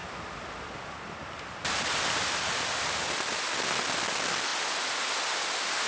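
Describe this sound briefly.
Rover 3.9-litre V8 of an MGB running under way, heard from the open cockpit.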